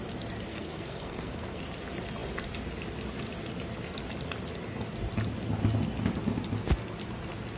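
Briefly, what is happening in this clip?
Spicy onion-tomato fish gravy simmering in a kadai: a faint, steady bubbling with many fine pops.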